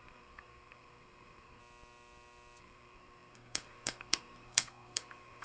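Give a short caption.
Homemade transformer, wound on an induction motor's stator core, humming steadily on mains power. A screwdriver shorting across its low-voltage coil leads makes sharp snapping clicks of arcing.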